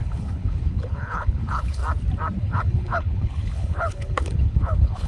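Canada geese honking: a quick run of honks from about half a second in, then a few more spaced out, over a low rumble of wind on the microphone.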